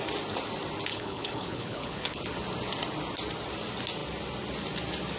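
A dog chewing a NexGard beef-flavoured chewable tablet: irregular sharp clicks of teeth and small wet mouth noises over a faint steady background hiss.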